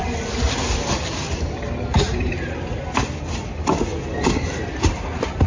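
A short-handled fawda (hoe-like spade) chopping into dry, hard ground, about seven sharp strikes at uneven intervals, the loudest near the middle.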